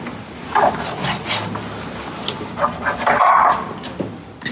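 Microfibre cloth rubbing over car paint, wiping off sprayed cleaner where badge adhesive residue was. It comes as irregular soft swishes, the loudest about three and a half seconds in.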